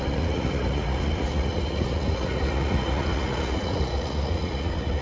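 Empty TQAY container flat wagons of a Tasrail freight train rolling past, a steady rumble of steel wheels on the rails.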